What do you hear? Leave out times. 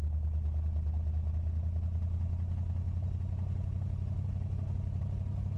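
Pontiac 350 V8 in a 1974 Ventura GTO idling, heard from beneath the car.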